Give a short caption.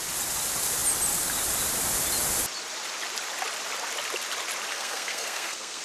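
Rushing water of a rocky mountain stream, a steady hiss.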